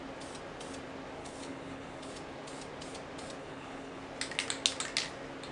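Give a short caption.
Aerosol can of Dupli-Color engine enamel spraying paint in short, quick puffs of hiss.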